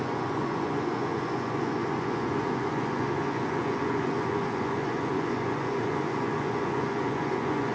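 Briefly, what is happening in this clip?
Opened-up portable room air conditioner running.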